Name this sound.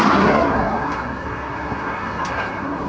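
car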